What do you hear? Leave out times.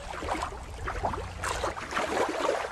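Water sloshing and lapping in uneven splashes.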